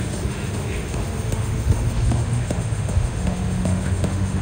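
Steady low outdoor rumble with scattered light clicks and a brief faint voice.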